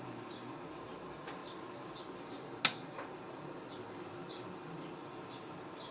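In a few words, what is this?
insects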